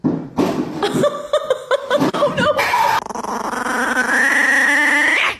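A chihuahua vocalizing: after some short calls, one long drawn-out whining grumble that climbs in pitch over the last couple of seconds and then stops.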